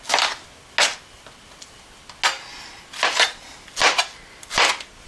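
Chef's knife chopping Roma tomatoes on a plastic cutting board: about eight sharp knocks of the blade striking the board, at an uneven pace with short pauses between.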